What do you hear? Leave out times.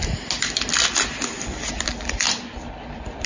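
Foil Pokémon booster pack wrapper being torn open and crinkled.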